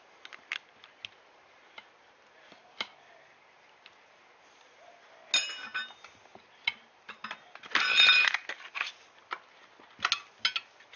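Steel tyre levers clinking and knocking against a 17-inch alloy rim and each other as a 4WD tyre's bead is pried up over the rim edge, with two louder ringing metal clanks about five and a half seconds in and just after seven and a half seconds in.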